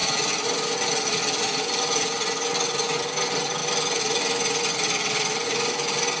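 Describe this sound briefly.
Homemade woodturning lathe at work: a hand-held chisel scraping and cutting a spinning wooden blank, a steady rasping shaving noise over the electric motor's even hum.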